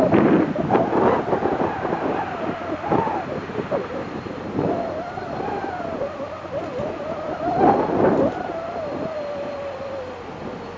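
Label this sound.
diesel locomotive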